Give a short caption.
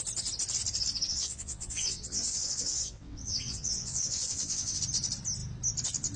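Bird-lure recording of a male kemade (scarlet-headed flowerpecker) calling.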